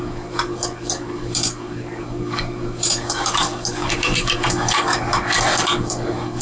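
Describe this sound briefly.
Computer keyboard keys and mouse buttons clicking in irregular clusters, with a faint steady hum underneath.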